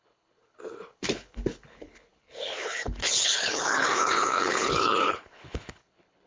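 A few knocks, then a boy's drawn-out theatrical cry lasting about three seconds as the phone swings down, ending in a couple of knocks as it comes to rest.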